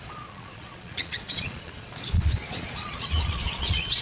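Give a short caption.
Sogon birds calling.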